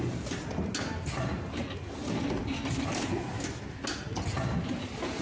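Sunpack WK04CA-MP banding machine working through stacks of toothpaste boxes: irregular sharp clicks and clacks as it wraps, seals and cuts the bands, over the running of the machine and its conveyor.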